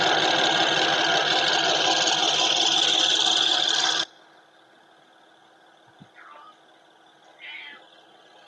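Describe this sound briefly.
Electric toothbrush buzzing in the mouth during a gum massage.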